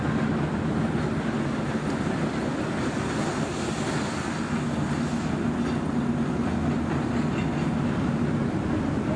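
Suspended roller coaster train running along its steel track overhead, a steady rolling rumble of wheels on rail as it passes.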